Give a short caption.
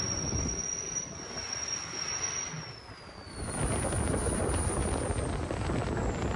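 Built 6.0 Powerstroke V8 turbo-diesel with a 10-blade KC turbo whistling over the engine as the truck accelerates and lets off, the high whine rising and falling in pitch with the throttle.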